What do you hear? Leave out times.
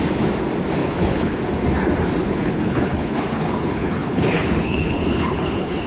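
R46 subway car running on the rails, heard from inside the car.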